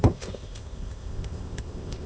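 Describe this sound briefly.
Inside the cabin of a Toyota Isis 2.0.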